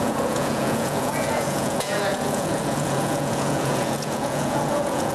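Pork belly (samgyupsal) sizzling steadily on a hot tabletop grill.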